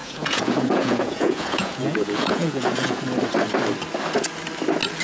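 Metal excavation trowels scraping and clinking against stone and dry soil, a string of sharp clicks at irregular intervals, with people talking indistinctly in the background.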